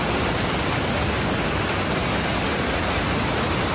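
Steady, even rush of creek whitewater tumbling through rapids.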